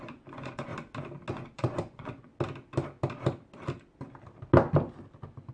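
Screwdriver working the corner screws on the bottom of a small metal-and-plastic mini PC case: a run of irregular small clicks and taps, with a louder knock about four and a half seconds in.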